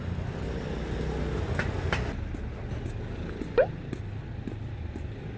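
Steady low outdoor rumble, with three brief squeaks that rise sharply in pitch: two close together about one and a half seconds in and a louder one about three and a half seconds in.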